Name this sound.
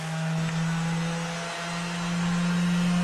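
sander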